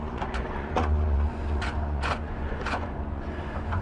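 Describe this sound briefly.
Motorcycle engine idling steadily, with several short sharp clicks and knocks on top.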